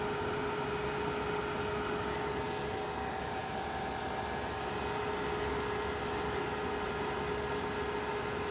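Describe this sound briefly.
Delco Remy 22SI car alternator running as a brushless three-phase motor on an RC-car sensorless speed controller, giving a steady electric whine.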